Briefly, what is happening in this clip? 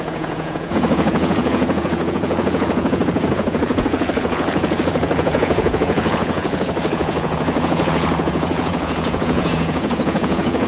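Helicopter running steadily, engine and rotor.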